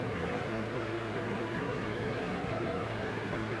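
Steady background hiss with a low hum underneath, unchanging throughout: room tone.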